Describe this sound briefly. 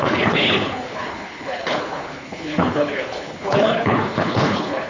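A basketball game in a gym: the ball bouncing on the court and thudding off hands, rim or floor in repeated irregular impacts, with players' indistinct voices and calls mixed in.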